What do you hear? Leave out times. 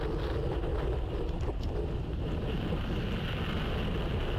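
Loud, steady wind rushing over the microphone of a mountain bike speeding down a trail, mixed with the rumble of its studded (spiked) tyres rolling over the ground.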